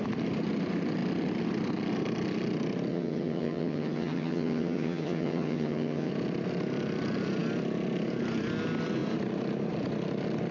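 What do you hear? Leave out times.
Single-cylinder Predator 212cc minibike engine running steadily under throttle at cruising speed.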